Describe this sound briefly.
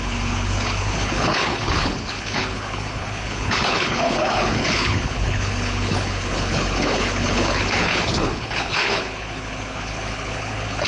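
Excavator's diesel engine running steadily while its steel bucket breaks and shoves concrete slabs and brick rubble, with frequent knocks and crashes of concrete and falling bricks.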